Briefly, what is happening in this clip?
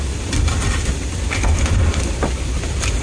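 Burning logs in a wood stove being pushed around with a metal poker: scattered knocks and clicks over a low rumble from the fire.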